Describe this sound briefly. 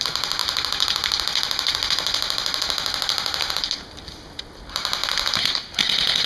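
Airsoft electric guns (AEGs) with metal gearboxes firing on full auto.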